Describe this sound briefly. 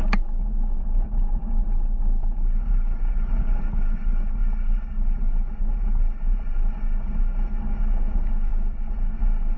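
Steady low rumble of wind and rolling noise on a camera mic moving along a gravel track.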